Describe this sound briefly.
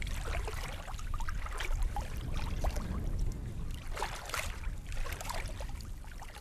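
Shallow seawater sloshing and splashing in small, irregular bursts around a person wading and reaching into it, over a steady low rumble.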